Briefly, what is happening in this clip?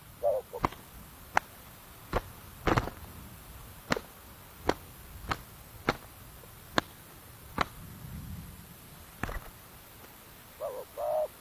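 Spotted doves cooing: phrases of two to four low, soft notes repeated over and over with short pauses.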